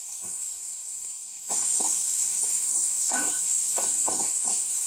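Chopped onions sizzling in hot oil in a wok, a steady hiss that gets louder about two seconds in. Several short scrapes follow as a wooden spatula stirs them against the pan.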